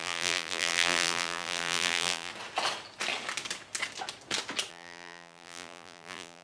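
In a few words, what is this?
plastic bag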